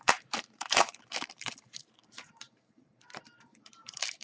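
Foil-wrapped trading card packs crinkling and clicking as they are handled and stacked: a quick run of sharp crackles for about two seconds, a short lull, then a few softer clicks.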